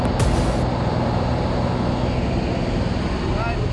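Steady drone of a small skydiving plane's engine and propeller, heard from inside the cabin in flight. Voices start faintly near the end.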